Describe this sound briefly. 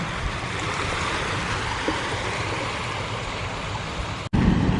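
Small waves washing onto a shallow sandy shore, with wind rumbling on the microphone.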